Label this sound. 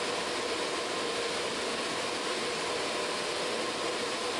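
vacuum cleaner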